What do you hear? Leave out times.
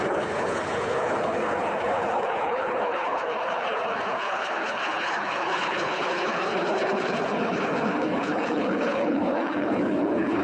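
F-16 fighter jet's Pratt & Whitney F100 turbofan engine running loud and steady through a display pass.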